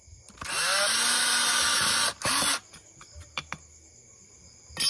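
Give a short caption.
Black & Decker cordless drill, running on its newly fitted LiFePO4 battery pack, drilling holes through a thin sheet.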